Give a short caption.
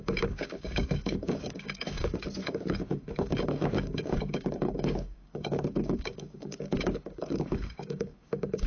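Great tits and blue tits pecking at fat balls and landing on a ceramic plate close to the microphone: a dense, irregular run of quick taps and thuds.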